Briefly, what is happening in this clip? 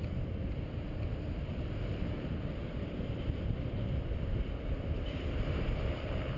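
Wind buffeting the microphone of a paraglider pilot's camera in flight on the approach to landing: a steady low rumble.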